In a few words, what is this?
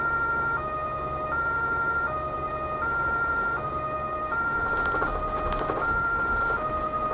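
siren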